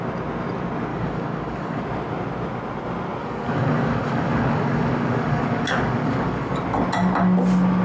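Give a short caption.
Metal clicks, clinks and knocks of a T-handle hex key and bolts against aluminium CNC machine parts as bolts are fitted and tightened, scattered irregularly and loudest in two clusters, over a steady background hum.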